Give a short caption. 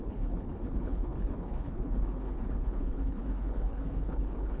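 Car driving along a road.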